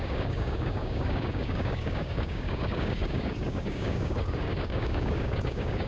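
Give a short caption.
Steady wind rush buffeting the microphone of a camera riding along at road speed on a motorcycle, over a low, even drone of engine and road noise.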